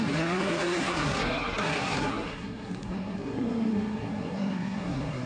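Car engine heard from inside the cabin, accelerating hard with its pitch climbing. The pitch drops at a gear change about a second in and climbs again, then the engine eases back to a steady cruise.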